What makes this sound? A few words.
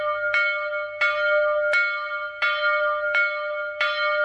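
church bell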